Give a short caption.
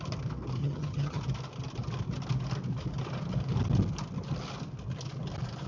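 Steady rain falling during a thunderstorm, with many close drops ticking on a nearby surface.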